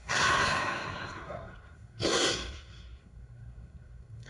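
A person sighing: a long breathy exhale about a third of a second in that fades slowly, then a shorter, sharper breath about two seconds in.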